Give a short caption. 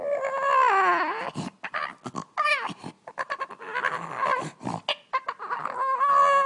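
A dog vocalizing in a run of drawn-out, wavering whines and howls.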